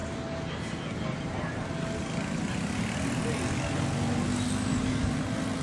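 A motor vehicle's engine running steadily, growing louder about halfway through and holding until near the end, over outdoor background noise.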